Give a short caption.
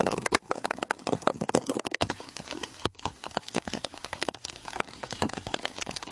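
Steady rain pattering, a dense run of irregular ticks.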